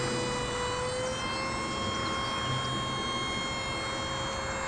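Truck-mounted aerial bucket lift running: a steady whine from its motor and hydraulics over a low engine rumble, stepping slightly up in pitch about one and a half seconds in.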